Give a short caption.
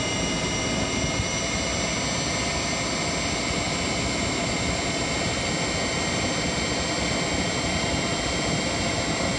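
Honda Insight (third-generation i-MMD) hybrid drivetrain heard from inside the engine bay while cruising steadily in Hybrid Drive mode: the engine runs to drive the generator, under steady high-pitched electric whines from the motor and inverter.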